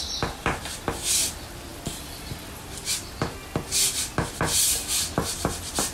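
Pastel stick rubbing over paper in short, quick colouring strokes, faint scratchy swishes with light sharp ticks in between.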